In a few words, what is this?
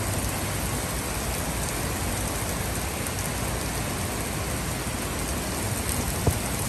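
rain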